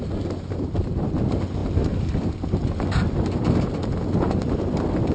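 Wind buffeting the microphone: a dense low rumble broken by many irregular knocks.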